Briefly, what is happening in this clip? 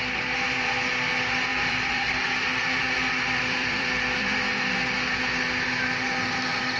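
3018 desktop CNC laser engraver running while it engraves: a steady whir with a few steady hum tones, from the laser module's cooling fan and the stepper motors driving the head.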